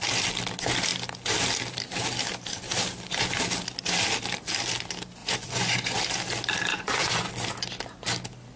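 Fingers stirring a bowl of crisp, deep-fried shakarpara (spiced flour snack pieces). The hard, crunchy pieces rustle and clink against each other and the bowl in quick, irregular clicks, then cut off suddenly just before the end.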